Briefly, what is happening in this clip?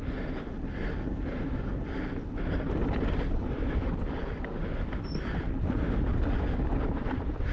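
Downhill mountain bike descending a rocky course at race speed: steady rattle and clatter of the bike, chain and tyres over rock, with low wind rumble on the helmet-camera microphone. A few harder hits stand out.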